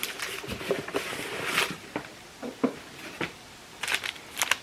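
Paper packaging rustling and crinkling in short spells, with a few light taps, as a small advent gift bag is handled and opened.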